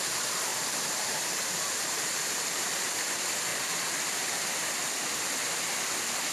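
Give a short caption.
Waterfall and rocky cascades: a steady, loud rush of falling water.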